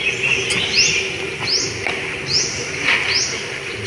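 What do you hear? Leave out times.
A bird chirping over and over.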